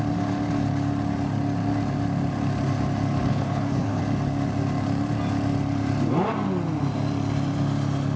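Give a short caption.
Ferrari 360 Challenge Stradale's 3.6-litre V8 running steadily at low revs near idle as the car creeps along. Late on there is one short rise and fall in engine pitch.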